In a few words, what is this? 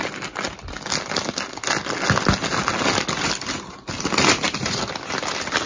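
wrapping paper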